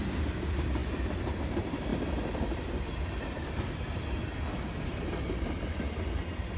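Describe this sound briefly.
Freight cars of a mixed freight train (tank cars, covered hoppers and boxcars) rolling past close by: a steady rumble and clatter of steel wheels on the rails.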